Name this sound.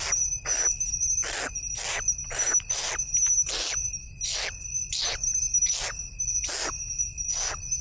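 owl chick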